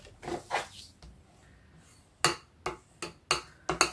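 A scattering of short, light taps and clicks as pieces of card stock are picked up and set down on a craft table, the sharpest about two and a half seconds in.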